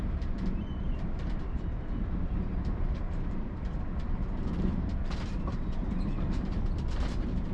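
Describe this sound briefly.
Volvo B11R bus running steadily along the road, its engine and road noise making a constant low rumble.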